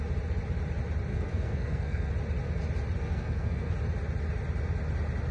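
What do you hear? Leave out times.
Steady low rumble of a GEU-40 diesel-electric locomotive hauling a passenger train.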